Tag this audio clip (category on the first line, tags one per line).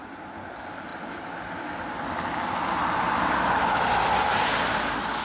Soundscapes > Urban
field-recording
Car
Drive-by